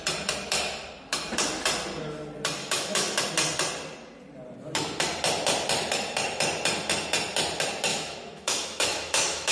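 Hammer blows struck in quick runs of about four a second, each with a short ringing tail, broken by brief pauses.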